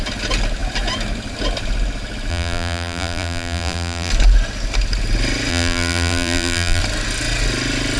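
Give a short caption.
Yamaha TW200's single-cylinder four-stroke engine running under way.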